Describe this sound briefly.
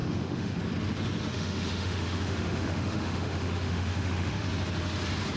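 Norfolk Southern freight train passing close by.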